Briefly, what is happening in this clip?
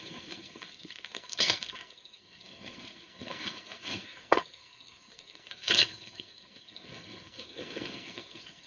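A few sharp knocks.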